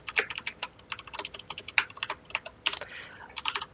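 Computer keyboard typing: short runs of quick keystrokes with brief pauses between the runs.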